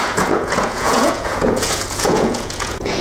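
A cardboard frozen-pizza box being pulled open and its contents handled: a dense run of rustling and tearing.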